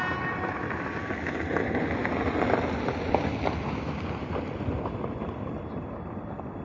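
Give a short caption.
Horn of an approaching 3ES5K 'Ermak' electric locomotive.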